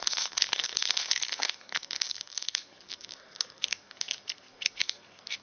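Foil wrapper of a Pokémon trading-card booster pack being torn open by hand. There is a dense stretch of tearing and crinkling for the first couple of seconds, then scattered crinkles and crackles as the wrapper is pulled apart.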